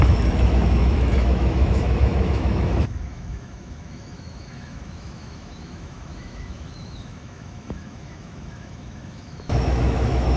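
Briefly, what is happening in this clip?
Diesel railcar at a station platform, its engine running with a steady low rumble.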